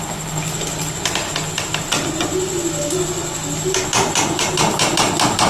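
Perforated metal skimmer clicking against a frying pan while fried jalebis are scooped out of the oil: a few scattered clicks, then a quick run of taps, about five a second, in the last few seconds.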